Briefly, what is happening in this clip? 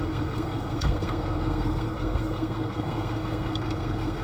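Tow truck engine idling steadily, with a few sharp metal clanks from the towing gear.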